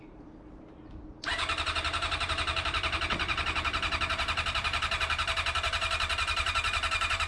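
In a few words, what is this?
motorcycle starter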